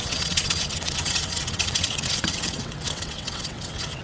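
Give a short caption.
Quayside sound of a low hum with scattered rattling clicks and a faint high whine.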